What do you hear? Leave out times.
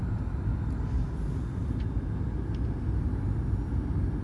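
Steady low cabin noise of a Boeing 737-800 on approach, the airflow over the fuselage and its CFM56-7B engines, heard from inside the passenger cabin.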